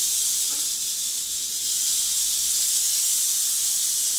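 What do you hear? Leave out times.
Canebrake rattlesnake rattling its tail in a steady high-pitched buzz, a defensive warning as it is hooked up out of its enclosure.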